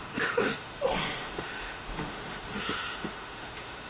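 A woman's short, breathy laugh in a few quick bursts during the first second or so, trailing off into quiet.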